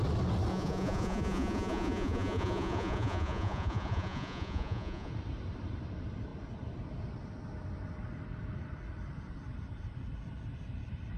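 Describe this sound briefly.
Japan Airlines Boeing 787-8 landing.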